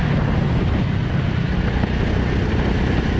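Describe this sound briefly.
Go-kart engine running hard on track, heard from the driver's helmet; its pitch drops and climbs again a few times as the throttle is lifted and reopened.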